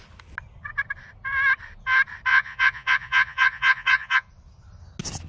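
Turkey call sounding a run of about a dozen evenly spaced hen yelps lasting a few seconds. This is the hunter calling to draw in gobblers.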